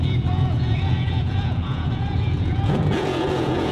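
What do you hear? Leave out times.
Two drift cars battling in tandem, their engines revving up and down in repeated sweeps with tyre squeal as they slide.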